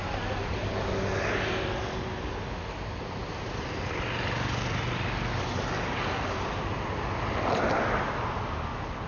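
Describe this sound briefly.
Road traffic on a wide city avenue: cars passing in a continuous rumble.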